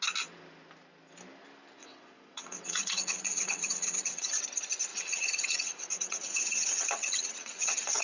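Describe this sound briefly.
Wire whisk beating a thin milk-and-egg custard mixture in a stainless steel bowl, its wires rapidly clinking and scraping against the steel.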